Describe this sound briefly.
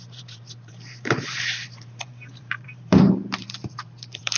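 Foil trading-card pack wrappers crinkling and tearing in irregular bursts as hockey card packs are opened and the cards handled, with a steady low hum underneath.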